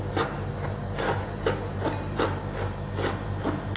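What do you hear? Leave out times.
Metal spoon scraping and tapping against a stainless-steel mesh sieve as wheat flour is worked through it.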